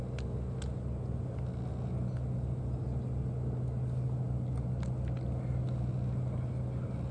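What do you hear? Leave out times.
A steady low mechanical hum that runs without change.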